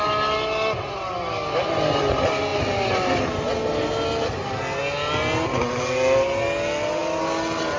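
Several Formula 1 cars with turbocharged V6 engines passing at speed, their engine notes overlapping and sliding up and down in pitch as they go by. The sound cuts away abruptly near the end.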